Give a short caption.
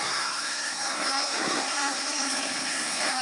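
Align T-Rex 600 radio-controlled helicopter flying.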